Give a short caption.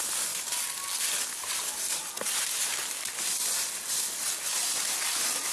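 Dry fallen leaves crunching and rustling under capybaras' feet, with twigs being dragged and swung through them.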